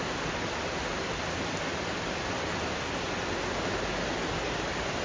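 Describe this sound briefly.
Heavy rain falling steadily on dense forest foliage, a continuous even hiss.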